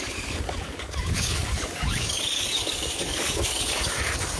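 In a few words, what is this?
RC car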